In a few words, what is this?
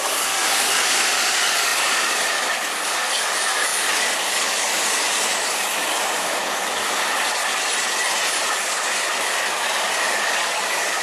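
freight train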